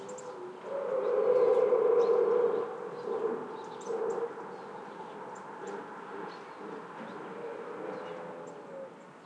Deer rut - Brame Cerf
OKM II binaural capsules
ZoomH5
Senheiser MKE600
cerfs, animals, ambient, deer, field-recording, nature